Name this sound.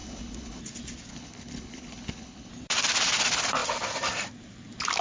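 cooking food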